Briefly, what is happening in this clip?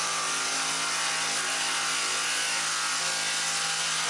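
Cordless oscillating multi-tool running steadily as its blade cuts through fibreglass-covered wooden cockpit coaming.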